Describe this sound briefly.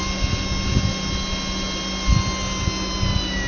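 Lynx EOX 1102 8350 kV brushless motor spinning free under external-ESC drive, its main gear disengaged from the pinion.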